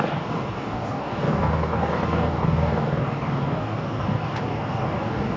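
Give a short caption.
Scania 164 L 480's V8 diesel engine pulling the truck up through the gears, heard from inside the cab.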